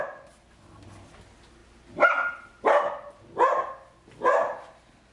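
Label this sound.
dog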